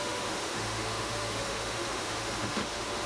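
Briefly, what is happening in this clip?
Air conditioner running, a steady rush of fan noise over a low hum that shifts in level a few times. A few light clicks and knocks now and then.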